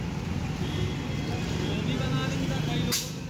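Steady low rumble of a motor vehicle running nearby, with a single sharp click near the end.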